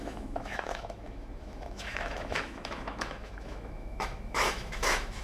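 Freshly honed knife blade slicing through magazine paper in several quick cuts, most of them in a fast run near the end, with paper rustling as the pages are handled. The cuts test the edge just touched up on fine sandpaper.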